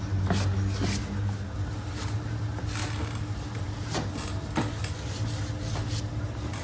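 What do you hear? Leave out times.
Square stick of sanguine (red chalk) scratching and rubbing across drawing paper in short, irregular strokes, over a faint low hum.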